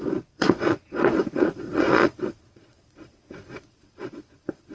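Small spoon scraping and stirring in a small bowl, working a sticky dough of cornstarch, shampoo and oil: a quick run of scrapes over the first couple of seconds, then only a few faint ticks.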